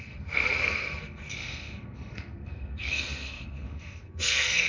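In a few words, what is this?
breathing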